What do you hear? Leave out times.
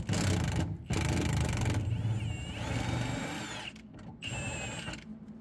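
A cordless power tool runs in several short stop-start bursts while suspension bolts under the car are loosened.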